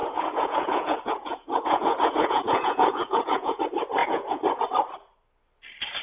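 Handheld saw blade cutting a wooden stick with quick back-and-forth strokes, shortening it, with a brief pause about one and a half seconds in. The sawing stops about four and a half seconds in, followed by a few short knocks.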